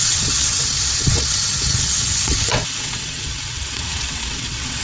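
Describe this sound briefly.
Eggplant and king oyster mushroom pieces in a nonstick frying pan, with scattered clicks and taps.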